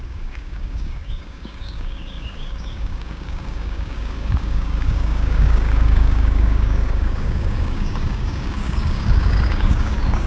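Two cars driving slowly past one after the other on a dirt forest track: tyre noise on the loose surface with engine rumble, swelling about five seconds in and again near the end. Birds chirp in short bursts early on and near the end.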